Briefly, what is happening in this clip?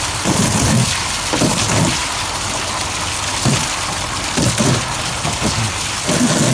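Water from a garden hose spraying into a half-filled plastic kiddie pool, with splashing as a dog bites at the stream.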